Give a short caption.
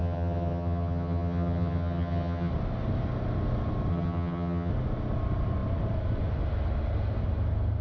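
Side-by-side buggy's engine running as it crawls over rough track.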